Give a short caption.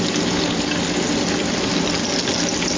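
Hot grease sizzling and crackling steadily in a pot on the stove, deep-frying.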